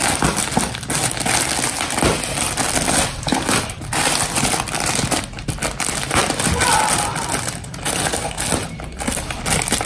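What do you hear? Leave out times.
Plastic packaging crinkling and tearing as a parcel wrapped in clear plastic film and a black plastic bag is cut and pulled open with scissors. The rustling runs on continuously, with sharp clicks scattered through it.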